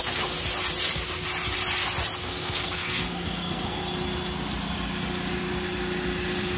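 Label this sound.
vacuum cleaner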